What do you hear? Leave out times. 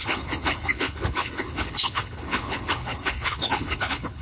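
Close-miked eating: a man biting and chewing a crunchy, sauced bite, with many small crisp crunches and wet mouth clicks.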